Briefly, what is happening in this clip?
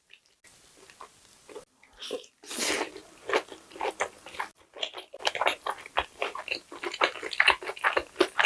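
Close-miked biting and chewing of sauce-coated fried chicken.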